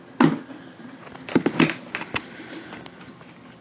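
Handling noise from a phone being propped up: a few knocks and bumps on the phone, one about half a second in, a louder cluster just under two seconds in, and a last small knock a little later.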